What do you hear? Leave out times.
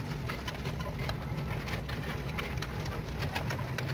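An engine running steadily, with many short scrapes and clicks of a steel trowel and shovels working wet concrete on the stair steps.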